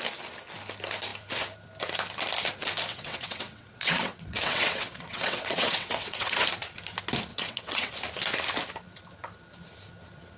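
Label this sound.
meat mixing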